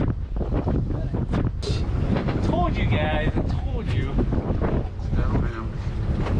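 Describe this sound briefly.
Strong wind buffeting the microphone.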